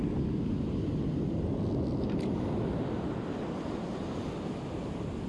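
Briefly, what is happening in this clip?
Surf breaking and washing up a sand beach, with wind buffeting the microphone in a steady low rumble.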